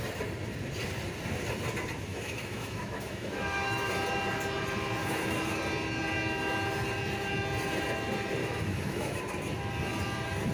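Freight cars rolling past on the rails with a steady rumble and clatter. About three seconds in, a locomotive air horn sounds one long chord lasting about six seconds.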